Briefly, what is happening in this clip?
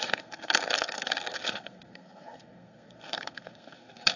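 Crinkling and rustling of a foil blind-bag pouch being handled, in two long bursts, with a few sharp clicks between them.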